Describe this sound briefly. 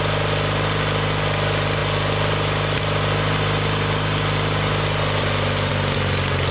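Kohler Magnum 20 engine running steadily on its freshly rebuilt carburetor.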